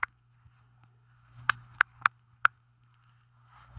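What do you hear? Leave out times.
Fingertip taps on a phone touchscreen: about nine short, sharp clicks in irregular clusters, over a steady low hum.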